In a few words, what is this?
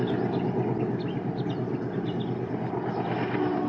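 diesel locomotive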